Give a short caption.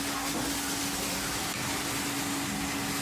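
Zongzi filling sizzling and frying in a wok, a steady hiss with a steady hum underneath.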